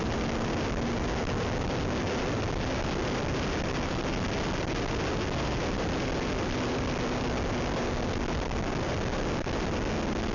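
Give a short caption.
Steady wind rush on a motorcycle-mounted camera at road speed, with the motorcycle's engine humming faintly underneath and shifting pitch a little now and then.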